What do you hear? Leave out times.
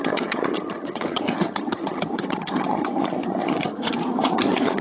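Footsteps crunching along a hiking trail: a quick, irregular run of sharp crackles and scrapes underfoot.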